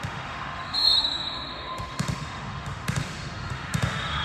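Volleyball referee's whistle blown once for about a second, signalling the serve, followed by three sharp slaps of hands on a volleyball: the serve and the rally's contacts. The sounds echo in a large gym.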